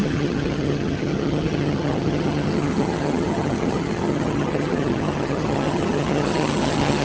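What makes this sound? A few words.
ocean waves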